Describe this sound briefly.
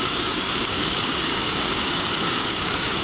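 Workshop machine tools running steadily while machining a bronze cylinder end cover.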